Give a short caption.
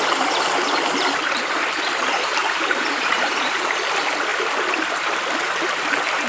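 Small forest stream flowing, a steady rush and babble of water.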